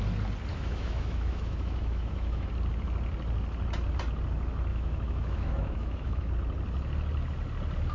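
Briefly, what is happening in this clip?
Tour boat's engine running steadily at low speed, a deep even drone, with a hiss of water and wind over it as the boat moves.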